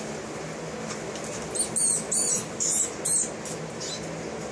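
A mouse squeaking in the jaws of an Asian water monitor: about five sharp, high-pitched squeaks in quick succession, starting about two seconds in and lasting a second and a half.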